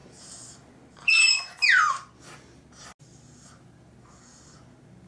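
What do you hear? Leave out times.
A three-month-old French Bulldog puppy whining in high-pitched cries that slide downward in pitch.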